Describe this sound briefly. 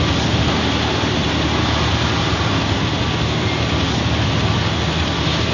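Industrial clay mixer running, its metal paddles churning wet clay in the trough beneath a steel grating: a loud, steady, low mechanical rumble.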